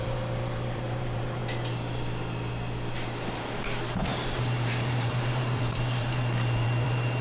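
A stainless steel pot of soft bread dough is tipped onto a worktable and scraped out with a plastic scraper: short knocks and scrapes of the pot and scraper, with the dough dropping out. A steady low hum of kitchen equipment runs underneath.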